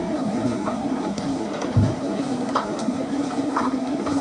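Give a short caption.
Running reef aquarium: a steady hum from its pump under water trickling and dripping.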